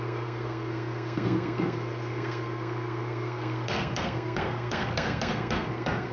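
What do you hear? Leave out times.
Steady electric hum of running shop machinery.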